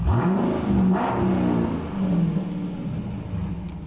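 Dodge Challenger Scat Pack Widebody's 6.4-litre HEMI V8, with its mid-muffler and resonator deleted, revved hard from idle: the revs jump up about a third of a second in, hold for a couple of seconds, then fall back to idle. Heard from inside the car's cabin.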